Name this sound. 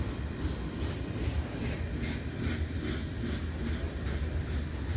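freight train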